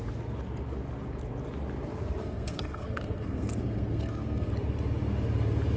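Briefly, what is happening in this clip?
A motor vehicle going past.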